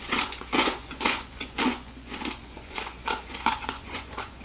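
Crunching of a mouthful of toasted whole soybeans and crunchy bits being chewed, a crisp crack roughly twice a second.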